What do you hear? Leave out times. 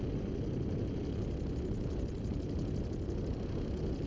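Gyrocopter in level flight: its engine and pusher propeller drone steadily, mixed with a heavy low rush of airflow, with no change in pitch or loudness.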